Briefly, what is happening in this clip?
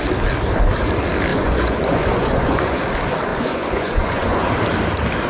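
Wind buffeting the microphone over sea water lapping at the rocks below, with scattered faint clicks.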